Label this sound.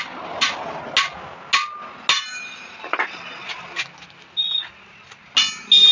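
hammer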